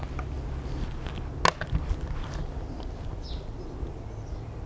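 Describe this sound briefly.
A break-barrel spring-piston air rifle, a Remington Express in .177, is handled and fired.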